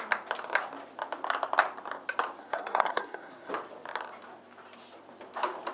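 Light ping-pong-type ball batted by kittens, clattering against the wire cage and its floor: a quick irregular series of light clicks and taps that thins out midway, with a few more near the end.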